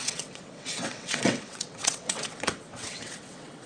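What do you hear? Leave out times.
Trading cards and foil pack wrappers being handled: scattered soft rustles, crinkles and light clicks.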